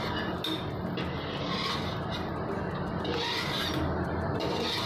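A steel slotted spoon scrapes against an aluminium kadhai as fried garlic and chillies are lifted out of the oil. The rasping scrapes come and go, with a few sharp clinks of metal on metal.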